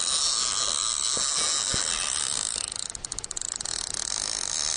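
Fixed-spool reel's drag clicking as a hooked carp strips line off the spool, with a quick run of ticks a little after three seconds in.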